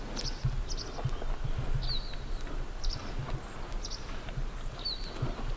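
Small songbirds chirping repeatedly: short high chirps about every half-second, with a quick down-slurred note twice, over light outdoor ambience. Scattered soft low thuds underneath.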